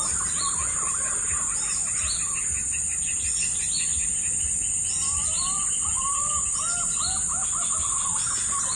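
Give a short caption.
Wild birds chirping repeatedly with short rising calls over a steady high-pitched drone.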